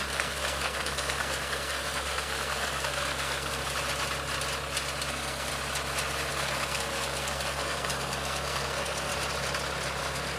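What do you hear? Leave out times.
John Deere tractor's diesel engine running steadily under load as it drives a front-mounted reaper through standing paddy.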